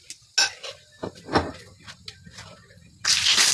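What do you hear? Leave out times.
Kitchen utensil sounds.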